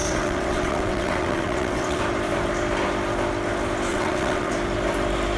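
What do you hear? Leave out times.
Aquarium aeration running in a small fishbowl: a steady electric hum from the pump with water bubbling and faint bubble pops.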